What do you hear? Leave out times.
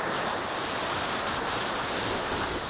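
Electric motor and propeller of a Graupner Cherry II glider running with a steady hum.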